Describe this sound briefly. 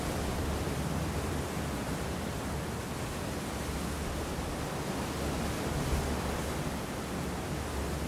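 Seawash churned up behind a cross-channel ferry, heard from the stern: a steady rushing of water with a low rumble beneath it, slowly swelling and easing.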